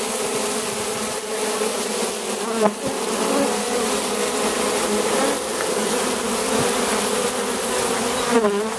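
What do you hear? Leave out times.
A colony of honeybees buzzing steadily at the entrance hole of a wine-barrel hive, the massed hum of many bees flying in and out.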